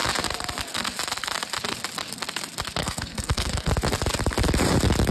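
Mass of fireworks going off together: a dense, continuous crackle of countless small pops that starts suddenly and grows louder and heavier about halfway through.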